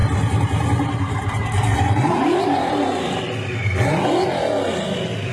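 Hennessey Venom GT's twin-turbo V8 heard from behind, running at a steady low idle, then revved three times from about one and a half seconds in, the pitch climbing and falling each time.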